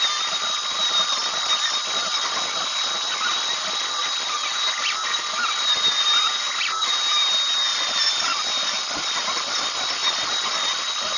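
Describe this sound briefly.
CNC Shark router spindle running with a steady high-pitched whine while its V-bit carves wood.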